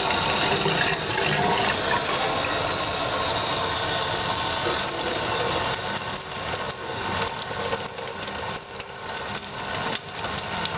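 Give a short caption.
Kitchen tap running steadily into a stainless steel sink.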